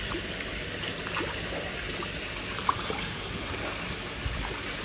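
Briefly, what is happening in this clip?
Water running steadily into a koi pond.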